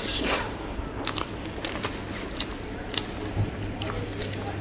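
Close-miked chewing of a soft, creamy bite of strawberry mille-feuille cake, with many small wet mouth clicks; a short rustle near the start.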